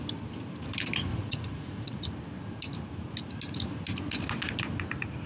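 Typing on a computer keyboard: irregular key clicks in short runs.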